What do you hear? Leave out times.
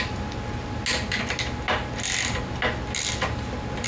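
Ratchet wrench clicking as the wheelchair's brake mounting bolt is tightened. It starts as a few scattered clicks.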